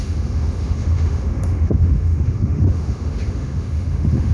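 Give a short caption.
Wind buffeting the phone's microphone.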